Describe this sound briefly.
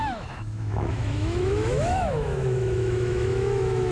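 FPV racing quadcopter's brushless motors and propellers whining, the pitch rising and falling with the throttle.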